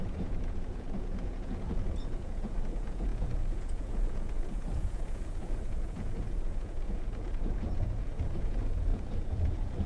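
A steady, rumbling noise, heaviest in the low end, with no tune or voice in it.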